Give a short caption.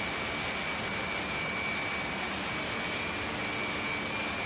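Wood pellet plant's rotary drum dryer line running: a steady, loud machine noise with a constant high-pitched whine over it.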